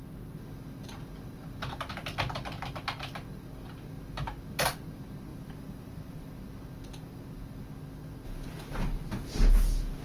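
Typing on a computer keyboard: a quick run of keystrokes, then a few more and one hard single key press. Near the end comes a louder rustle with a thump.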